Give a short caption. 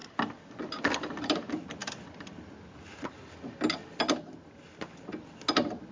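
Socket wrench ratchet clicking in short, irregular bursts as bolts are done up on the anti-dive packer under the front sway bar mounting.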